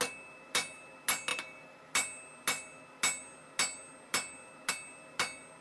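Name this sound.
hammer and anvil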